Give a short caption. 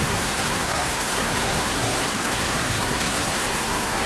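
Steady rain falling, an even hiss with a few scattered drop ticks.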